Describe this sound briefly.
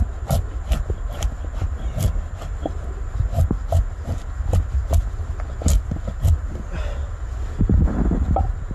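A blade carving a wooden spoon out of a stick by hand.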